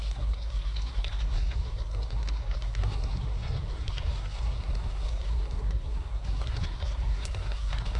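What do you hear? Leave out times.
Wind buffeting a GoPro's microphone on a moving bicycle: a steady, heavy low rumble with scattered crackles.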